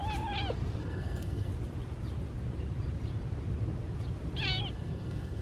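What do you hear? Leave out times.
Kittens play-fighting.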